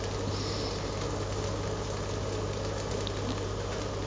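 A thin Norwegian pancake frying in a pan on the stove, a faint steady sizzle.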